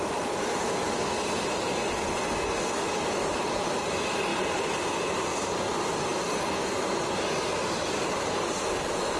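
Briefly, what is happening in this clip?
Jet aircraft engines running at idle: a steady turbine whine over a constant rush of noise.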